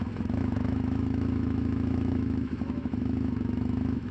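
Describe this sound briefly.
Yamaha XTZ 750 Super Ténéré's parallel-twin engine running steadily under way off-road, easing off briefly a few times, with scattered knocks and clatter from the rough track.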